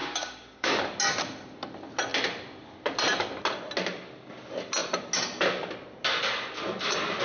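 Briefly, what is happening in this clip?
Heavy cast-iron rice-cake molds clanking as they are handled, opened and set back on the burner stand.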